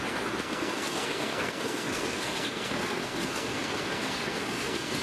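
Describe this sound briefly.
Freight cars of a long manifest train rolling past close by: a steady loud rumble and clatter with the clickety-clack of wheels over the rail.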